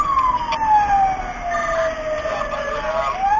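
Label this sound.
siren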